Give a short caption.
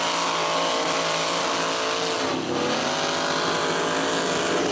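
Big-tyred mud-bog trucks' engines revving hard as they drive through the mud, over a constant loud din.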